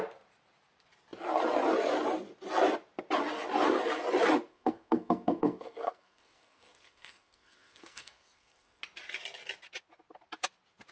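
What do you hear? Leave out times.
A hand tool scraping and scoring through thick acrylic paint on a wooden panel: quick, repeated strokes in two long runs with a short pause between them.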